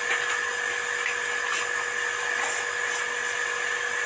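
A steady, even hum with two constant pitches, with a few faint light clicks as a small baking powder container is handled over a steel bowl of rice flour.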